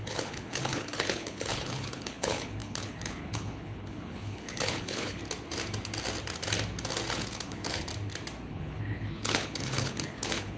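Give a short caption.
Plastic 3x3 Rubik's cube being scrambled by hand, its layers turned quickly in a long run of rapid clicks.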